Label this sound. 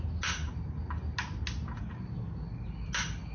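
wrench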